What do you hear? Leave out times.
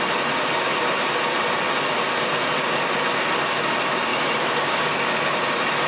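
Colchester Master 2500 geared-head lathe running steadily at high spindle speed with a constant gear whine, while a tool turns down a small aluminium part.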